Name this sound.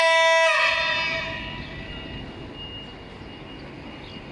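train horn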